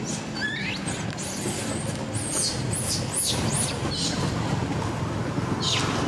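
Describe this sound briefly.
Baby monkey squealing.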